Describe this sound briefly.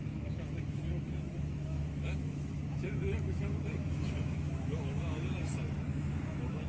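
Steady low rumble of road traffic and engines, with faint voices of people in the background.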